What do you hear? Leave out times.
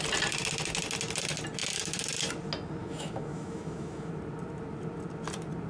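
Circular sock knitting machine clattering.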